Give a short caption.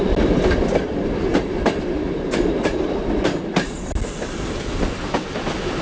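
Train running along the track behind an SP42 diesel locomotive: a steady rumble, with irregular clicks and knocks as the wheels pass over rail joints.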